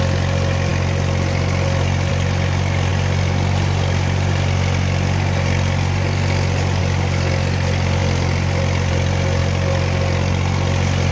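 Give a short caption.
A steady, unchanging low machine drone, with a faint higher hum above it.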